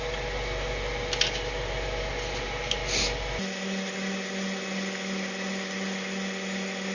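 A few brief rubbing and scraping noises as a 3D-printed plastic vent is handled, over a steady low hum. About three and a half seconds in, the sound cuts abruptly to a different steady low drone.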